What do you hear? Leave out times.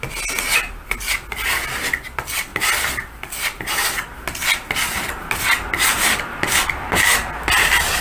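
A small filler knife scraping and spreading filler across a cracked plaster wall.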